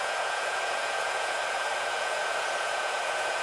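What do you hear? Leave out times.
Airliner cabin noise in flight, sped up.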